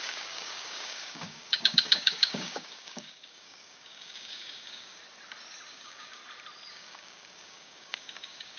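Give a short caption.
Steady high-pitched drone of swamp insects.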